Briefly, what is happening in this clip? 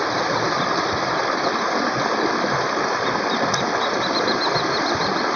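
Small waterfall pouring into a muddy brook, a steady splashing rush of water.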